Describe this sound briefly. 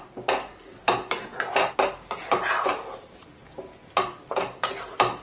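Spatula stirring paneer cubes and peas through a thick, wet curry gravy in a non-stick pan.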